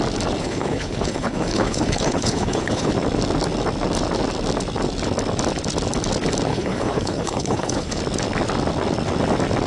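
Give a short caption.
Gravel bike tyres rolling fast over a loose, stony gravel track, a steady crunching rumble with constant small rattles from the bike.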